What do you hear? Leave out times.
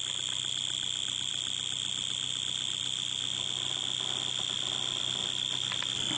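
Home-built reed switch pulse motor running on six volts.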